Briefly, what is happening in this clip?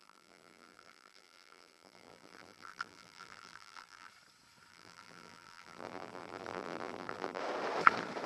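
Mountain bike rolling down a dirt singletrack: tyre noise on the dirt and the bike rattling with occasional sharp clicks.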